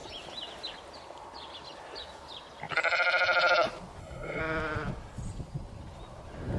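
Valais Blacknose sheep bleating: one loud, quavering bleat about two and a half seconds in, lasting about a second, then a shorter, fainter bleat just after.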